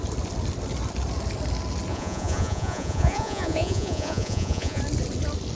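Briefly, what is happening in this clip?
Wind buffeting a phone's microphone, a steady low rumble.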